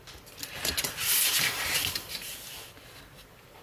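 A large sheet of scrapbooking paper rustling and sliding across a cutting mat as it is moved and turned, loudest a little after the first second. A few light clicks come before it and a sharp tap comes about two seconds in.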